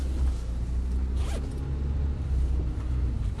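Car engine running with a steady low rumble as the car pulls away, with a short sharp rasp about a second in and another brief noise near the end.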